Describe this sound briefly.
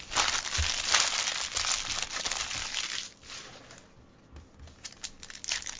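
Foil wrapper of a trading-card pack crinkling and being torn open.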